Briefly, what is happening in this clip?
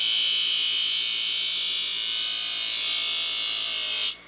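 Handheld power tool working down hoof horn.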